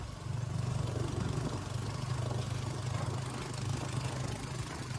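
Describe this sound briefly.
Small motorcycle engine of a Philippine tricycle running on the move, heard from inside the sidecar with road and wind noise.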